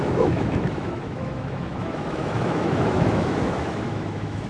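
Sea waves washing and splashing against rocks and concrete tetrapods, a steady rushing surf sound, with wind buffeting the microphone.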